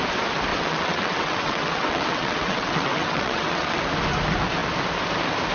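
Heavy rain falling, a steady, dense hiss.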